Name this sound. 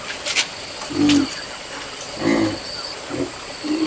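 animal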